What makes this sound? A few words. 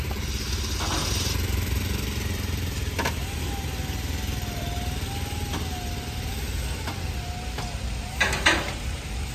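tractor engine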